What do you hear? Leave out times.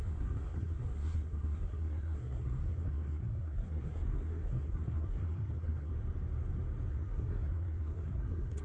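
Audi car driving at a steady pace: a steady low rumble of engine and road noise.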